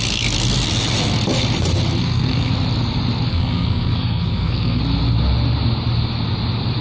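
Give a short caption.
Street traffic going by with a steady low hum.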